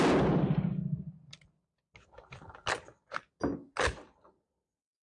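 A single shot from a Steyr M95 long rifle in 8x50R Mannlicher, ringing off the concrete wall and dying away over about a second and a half. Then the straight-pull bolt is racked back and forward in a run of sharp metallic clacks, ejecting the spent case and chambering the next round.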